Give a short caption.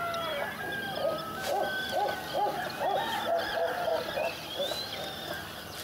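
Wild animals calling.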